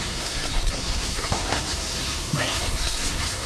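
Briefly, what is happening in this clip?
An old bristle wash brush scrubbing soapy grime off a truck's chassis rails and bolts: an uneven scratchy rustle with a few faint knocks, over a steady low rumble.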